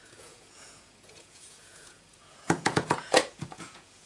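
Hands handling paper-crafting supplies on a work mat: a soft paper rustle, then a quick run of sharp clicks and knocks near the end.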